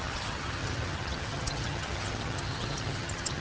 Maribor, Vodnikov Trg, market - rain on monday afternoon